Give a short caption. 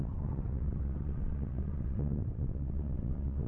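Heavy wind buffeting on the microphone of a bike-mounted camera while riding a bicycle downhill, a steady low rumbling rush.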